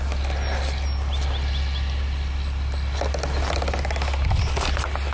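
Open-air ambience: a steady low rumble with a few faint chirps, and a run of light clicks and taps in the last two seconds or so.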